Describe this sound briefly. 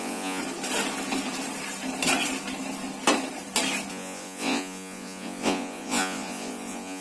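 A metal spoon stirring and scraping through thick gravy in a metal kadhai, with frequent irregular clinks of spoon against pan.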